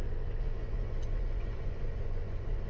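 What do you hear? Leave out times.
Semi truck's diesel engine running, heard from inside the cab as a steady low rumble whose pitch rises and falls as the truck slows and pulls through turns.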